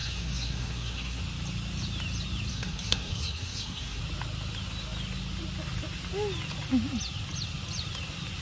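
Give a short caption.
Small birds chirping in rapid series of short, high, falling notes over a steady low rumble of background noise, with scattered light clicks.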